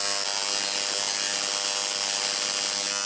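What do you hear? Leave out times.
Handheld electric engraving pen buzzing steadily as its tip marks numbers into a metal connecting-rod cap.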